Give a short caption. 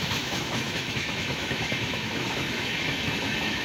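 Express train of red LHB passenger coaches running through the station at speed on the track beside the platform: a steady, loud rush of wheels on rail that continues without a break.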